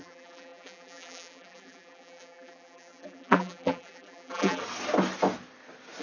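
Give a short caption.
Irregular wooden knocks and clunks in a small room, as boards and shelf pieces are handled and set down: a few single knocks.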